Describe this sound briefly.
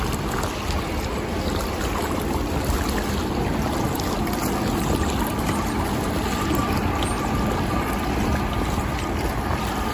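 Steady low rumble of the self-unloading lake freighter Thunder Bay passing close by, mixed with wind on the microphone.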